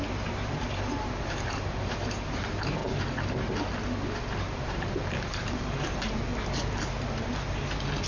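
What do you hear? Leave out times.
Close-up eating of crispy fried lumpia shanghai with rice.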